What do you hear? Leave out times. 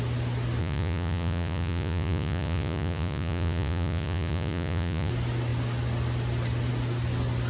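Steady low hum and airy rush of a laboratory fume hood's exhaust fan running, unchanging throughout.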